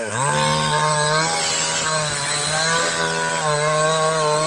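Stihl two-stroke chainsaw picks up from a brief dip in revs, then runs at steady high revs under load as it cuts into a log, the pitch sagging slightly now and then. The chain has just been re-sharpened on an electric sharpener after its teeth were worn down.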